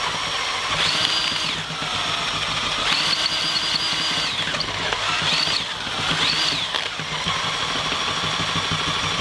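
A small motor spins a DIY ceiling-fan alternator, a neodymium-magnet conversion, at low speed, with a steady low hum. Its whine rises, holds and falls back about four times as the speed is pushed up and let off.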